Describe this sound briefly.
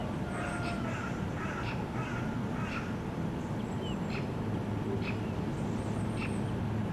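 Outdoor ambience.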